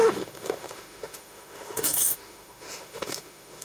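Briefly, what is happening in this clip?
Hands rummaging in a fabric zippered pouch of crochet tools: zipper, rustling cloth and small tools clicking together, in a few short scratchy bursts.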